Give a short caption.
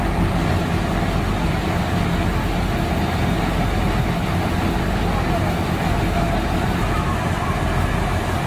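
VR Dr13 diesel locomotive standing with its diesel engines idling, a steady, even drone. Faint voices are heard over it.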